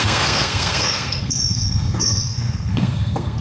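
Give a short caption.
Basketball drill in a large gym: the ball bounces and smacks against hands and the floor, with echoing impacts and short high squeaks of shoes on the wooden court.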